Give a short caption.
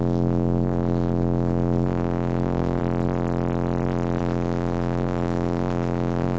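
Ten 18-inch Sundown Audio Team NEO subwoofers, powered by a Dynamic Audio DA-7000.1 amplifier, playing one steady, very loud deep bass note heard inside the vehicle, with a dense stack of overtones above it.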